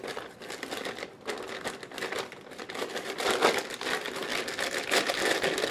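Clear plastic packaging bags crinkling continuously as they are handled and pulled open.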